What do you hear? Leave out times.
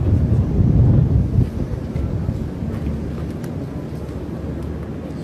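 Wind buffeting the microphone over a steady low engine rumble on an airfield apron.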